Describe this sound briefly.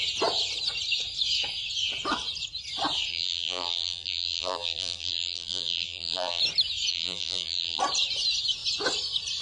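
A brood of chicks peeping continuously, high and dense.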